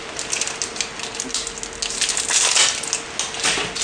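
Mouse packaging handled by hand, giving a series of irregular crackles and rustles, loudest about two and a half seconds in.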